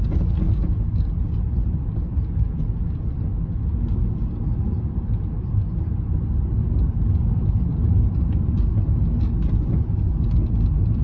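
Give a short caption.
Car driving along a road, heard from inside the cabin: a steady low rumble of engine and tyres on the road surface.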